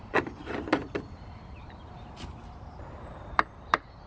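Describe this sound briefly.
Wood being chopped with quick, even strokes.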